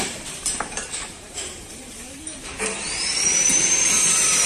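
A few light metal knocks and taps, then about three seconds in a power tool starts up and runs with a high whine that climbs in pitch and then sags slightly.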